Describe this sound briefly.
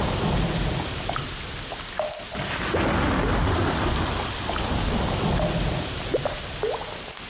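Steady rain with rumbling thunder and scattered drop plinks.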